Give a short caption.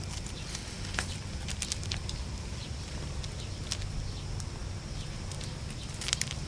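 Puppies' paws stepping and scrabbling over loose gravel.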